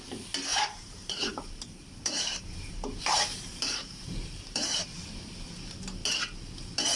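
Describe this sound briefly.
Raw chicken pieces sizzling in hot oil in a wok with garlic, onion and ginger.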